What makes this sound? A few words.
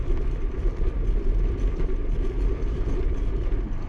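car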